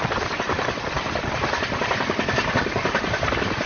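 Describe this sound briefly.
Passenger train in motion.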